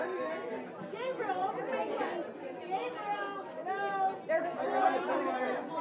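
Many voices of red-carpet photographers calling out over one another, shouting the subject's name to get him to look their way.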